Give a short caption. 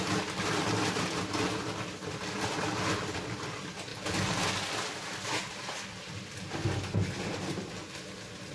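Sliced carrots, peppers and squash sizzling in oil in a covered frying pan, the hiss swelling and fading.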